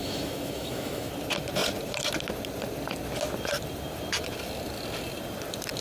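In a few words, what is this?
clicks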